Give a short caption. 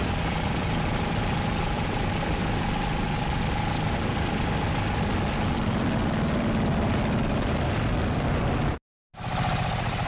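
Dompeng diesel engine of a racing longboat running hard, a loud, steady clattering drone.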